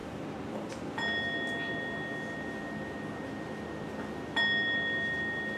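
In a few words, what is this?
bell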